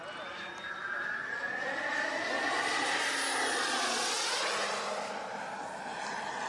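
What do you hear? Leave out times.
The 14 kg-thrust Kingtech turbine of a radio-controlled Predator jet running at speed as the model flies past overhead. Its whine and jet rush swell and fade with a sweeping, phasing sound.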